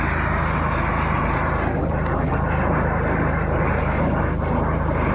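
High-pressure drain jetter running steadily, a constant engine drone with a rushing noise over it, as its hose jets up a stormwater pipe blocked with clay dirt.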